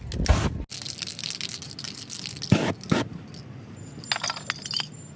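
Spray-paint artist's cans and tools clicking, knocking and scraping, with short hissy stretches. Several short ringing clinks come near the end.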